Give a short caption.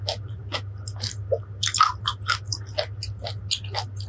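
Close-miked biting and chewing of firm green fruit.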